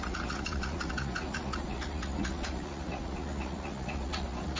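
Fingers handling a small plastic jar right at the microphone: rapid clicking and scratching on the plastic over a loud, steady rushing noise.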